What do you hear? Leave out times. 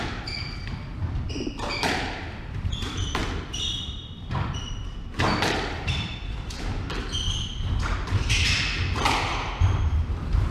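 Squash rally.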